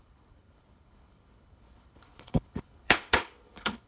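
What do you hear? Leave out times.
Foil wrapper of a Donruss Optic Fast Break basketball card pack crinkling as the pack is handled and torn open.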